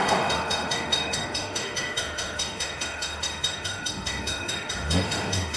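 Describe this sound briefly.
Level-crossing warning bell ringing steadily throughout.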